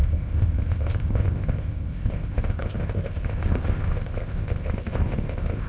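Wind rumbling on the camera microphone, with a mountain bike rattling over the trail in many small clicks and knocks as it is ridden. The rumble stops abruptly at the very end.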